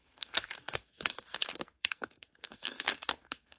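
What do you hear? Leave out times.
Plastic food packaging crinkling as it is handled: snack wrappers and the meal pack's clear plastic bag.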